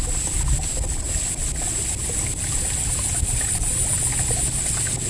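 Steady low rumble of wind buffeting the microphone, with a faint steady high hiss above it.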